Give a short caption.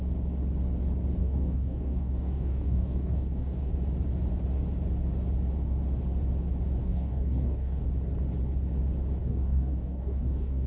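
Interior drone of a Plymouth Scamp cruising steadily at highway speed: a loud, unchanging low rumble of engine, tyres and wind in the cabin, with no shifts or revving.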